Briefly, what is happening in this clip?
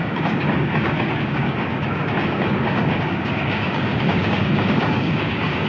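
Train of coal hopper wagons rolling past close by, a steady sound of steel wheels running over the rails.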